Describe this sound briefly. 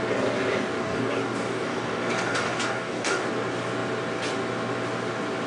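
Electric cement mixer running with a steady mechanical hum.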